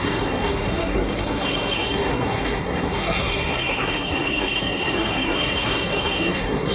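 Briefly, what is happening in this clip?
A WDM-3A diesel-electric locomotive passes close by with its engine running. A long rake of passenger coaches follows, rolling through the station trackwork with wheels clattering over rail joints and points.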